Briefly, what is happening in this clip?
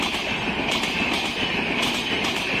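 Indian Railways LHB passenger coaches passing at speed.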